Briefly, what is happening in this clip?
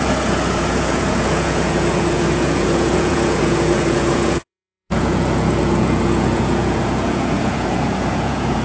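Mitsubishi Lancer Evolution VIII's turbocharged 4G63 inline-four idling steadily.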